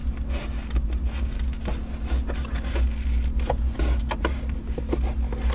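Light plastic clicks and scraping as hands work the car's headliner edge and A-pillar trim loose, over a steady low hum.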